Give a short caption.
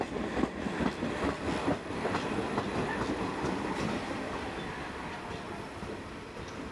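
Pullman Standard R46 subway train passing close and running down the station platform, its wheels clattering over the rail joints.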